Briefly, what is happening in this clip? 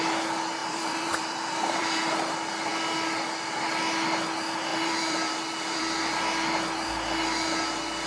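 Pink battery-powered toy vacuum cleaner running, a steady motor whir with a constant hum.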